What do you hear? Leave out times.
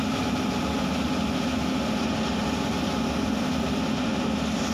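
Steady machine drone of spray-booth equipment with a low hum.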